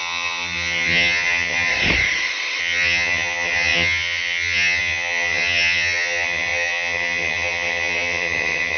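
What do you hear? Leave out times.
Corded electric drill fitted with a polishing brush, running steadily at speed as it polishes metal: a constant whine with uneven low bumps throughout.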